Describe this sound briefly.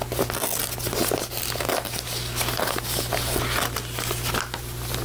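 Newspaper crinkling and tearing as hands unroll and rip open a rolled-up newspaper wrapping, in quick irregular rustles and rips.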